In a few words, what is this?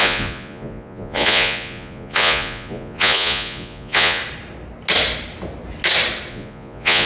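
hand tool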